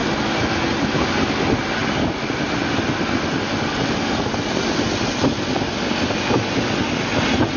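Wind buffeting the microphone over the steady hum of a Honda ADV scooter riding along the road.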